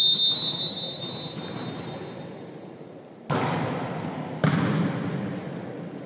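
Referee's whistle blows once, a steady shrill tone lasting about a second and a half, signalling the serve in a volleyball match. A few seconds later the volleyball is struck twice, about a second apart, each hit echoing in the sports hall.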